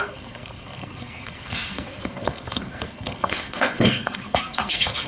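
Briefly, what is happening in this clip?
Wooden craft stick stirring glue-and-activator slime in a clear plastic cup.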